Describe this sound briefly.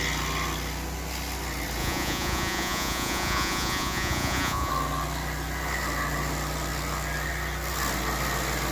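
Vermeer SC362 stump cutter running steadily, its cutter wheel grinding into a tree stump and throwing wood chips.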